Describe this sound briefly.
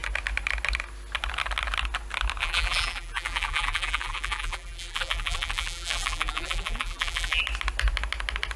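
Fast, continuous typing on a NOOK75 75% gasket-mount aluminium mechanical keyboard fitted with BSUN Bubble switches on an aluminium plate, case and plate foam, and MW Retro Light keycaps.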